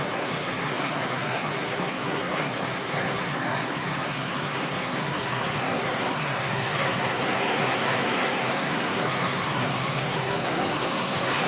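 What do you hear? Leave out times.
Aerial ladder truck's engine idling steadily as a constant hum.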